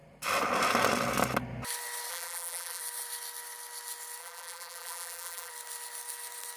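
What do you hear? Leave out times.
Stick-welding arc running a downhill cap pass on steel pipe with a 5 mm rod.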